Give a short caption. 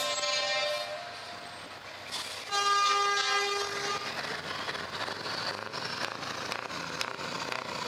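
Scania V8 truck with an open exhaust running as it pulls slowly past.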